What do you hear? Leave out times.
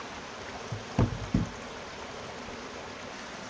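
Potatoes being peeled by hand with a knife.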